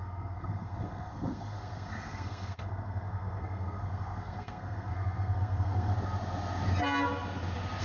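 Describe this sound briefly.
Indian Railways WDP-4D diesel-electric locomotive.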